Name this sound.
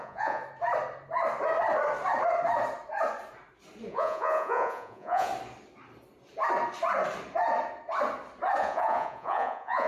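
dog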